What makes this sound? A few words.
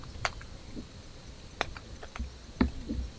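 rustling brush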